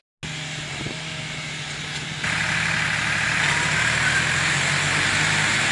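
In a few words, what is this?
engine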